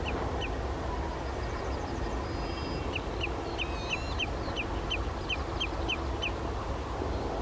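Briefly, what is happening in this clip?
Common redshank calling.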